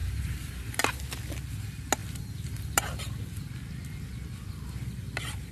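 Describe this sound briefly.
Metal spoon stirring eggs and onions in a frying pan.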